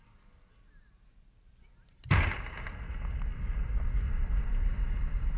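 A baseball slams into the backstop fence close to the microphone with one very loud, sharp crack a little over two seconds in. A steady low rumbling noise follows.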